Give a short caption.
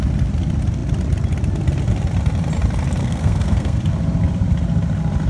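A line of cruiser and touring motorcycles riding slowly past one after another, their engines running in a steady, low-pitched drone.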